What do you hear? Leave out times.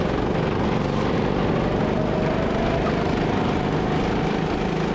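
Onboard sound of a racing go-kart's motor running hard and without a break, its pitch climbing and falling back several times as the kart speeds up and slows for corners.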